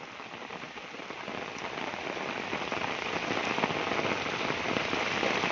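Heavy rain pouring onto deep floodwater in a street, countless drops splashing on the water surface. A steady hiss that grows gradually louder.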